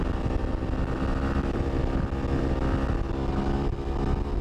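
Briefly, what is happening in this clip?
Beta 500 RS single-cylinder four-stroke engine through an FMF PowerCore 4 exhaust, accelerating hard.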